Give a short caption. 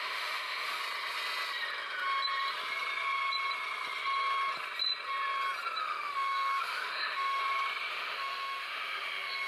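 RC model O&K L55 wheel loader working snow: its electric drive and hydraulics whine steadily, the pitch dipping and recovering several times under load.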